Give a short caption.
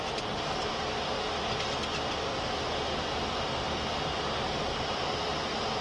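Steady rushing flight-deck noise of a Boeing 737-400 in the climb: air rushing past the windscreen and the hiss of the air conditioning, even and unbroken.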